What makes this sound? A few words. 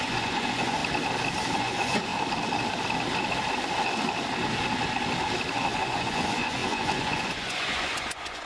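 lathe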